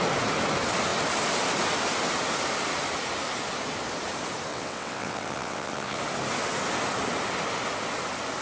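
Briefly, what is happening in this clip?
Ocean surf breaking and washing up a sandy beach.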